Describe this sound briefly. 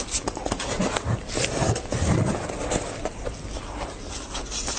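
Freezer frost being bitten and crunched, and scraped and scooped with a plastic scoop in a chest freezer: a dense run of crisp, crackling crunches and scrapes.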